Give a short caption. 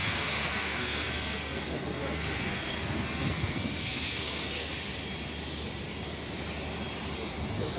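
Beriev Be-200's two wing-mounted turbofan jet engines running as the amphibian taxis on the runway, with a steady high whine over the engine noise.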